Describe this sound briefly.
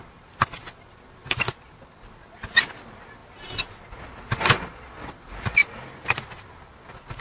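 Bench-top hand press punching holes in a leather strip.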